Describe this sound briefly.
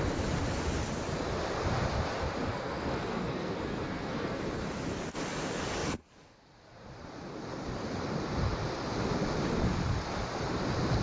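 Whitewater rapids rushing and splashing around a packraft, loud and steady, heard from right on the boat.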